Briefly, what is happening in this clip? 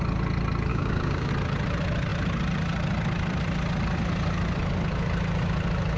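1949 Allis-Chalmers U tractor's 5.2-litre four-cylinder petrol engine idling steadily.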